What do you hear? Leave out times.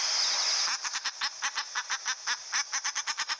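Common shelduck calling.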